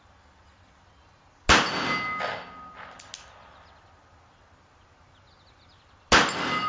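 Two shots from a Nagant M1895 revolver firing 7.62×38mmR, about four and a half seconds apart. Each is a sharp crack followed by a short ringing tone.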